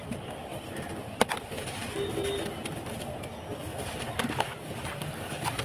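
Dry, dusty sand-cement crumbled and sifted through bare hands: a steady gritty rustle of falling grains and clumps, with two sharp clicks, about one and a half seconds in and again about three seconds later.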